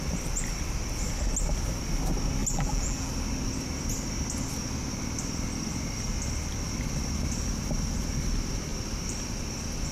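Steady high-pitched insect chorus, with scattered short chirps and a soft knock about two seconds in.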